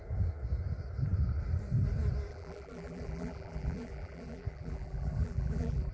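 A flying insect buzzing close by, its drone wavering in pitch through the middle of the clip. Low rumbling bursts on the microphone sit underneath and are loudest about one and a half seconds in.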